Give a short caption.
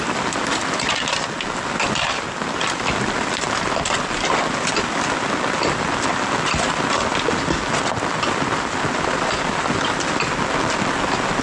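Steady rain falling on wet ground.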